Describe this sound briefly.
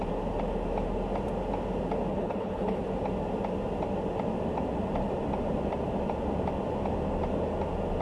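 Heard from inside the cab of a moving pickup truck: steady engine and road noise.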